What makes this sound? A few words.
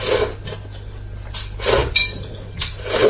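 noodle slurping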